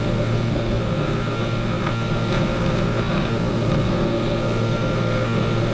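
Steady electrical hum made of several fixed tones under a low rumble, with a few faint clicks about two and a half seconds in.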